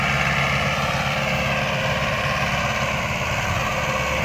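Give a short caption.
Farm tractor's diesel engine running steadily under load as it pulls a disc harrow through tilled soil.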